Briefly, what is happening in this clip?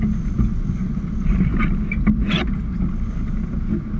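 Sportfishing boat under way: a steady low rumble of the motor and water along the hull, with wind on the microphone.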